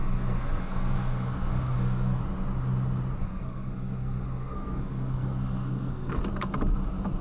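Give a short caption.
A 2008 Volkswagen Polo sedan's 1.6 engine idling steadily, heard from inside the cabin.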